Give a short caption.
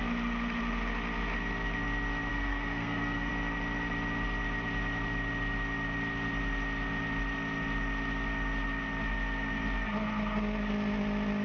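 Motorcycle engine running steadily at cruising speed, heard from on the bike.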